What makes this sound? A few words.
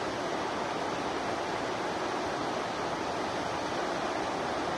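running water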